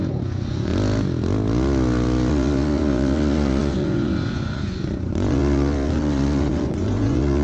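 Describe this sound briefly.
Small four-stroke single-cylinder pit bike engines revving hard and backing off again and again, their pitch rising on each burst of throttle and falling into the corners. The sound is picked up onboard one bike.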